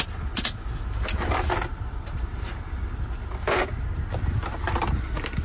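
Objects being handled and shifted around on a shelf: a few sharp clicks and knocks, two near the start and the loudest a little past the middle, over a steady low rumble.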